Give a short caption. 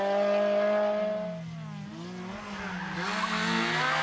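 Rally hatchbacks' petrol engines driven hard past the roadside.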